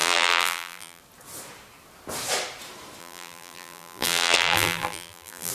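Seatbelt pretensioner's explosive charge firing: two sharp bangs about four seconds apart, each dying away over about half a second, with a quieter knock between them.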